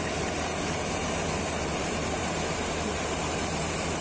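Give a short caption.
Surf and foaming water rushing.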